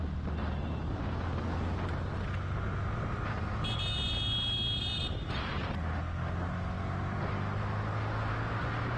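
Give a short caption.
Motorcycle riding through city traffic: its engine runs under a steady rush of riding noise, its pitch shifting as the rider changes speed.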